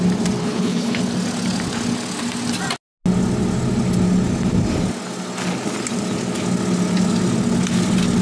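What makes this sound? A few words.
engine hum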